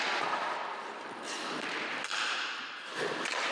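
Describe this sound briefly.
Ice hockey goalie at work: pucks knocking off the goalie's stick and pads, and skate blades scraping and spraying the ice as he pushes across the crease and stops.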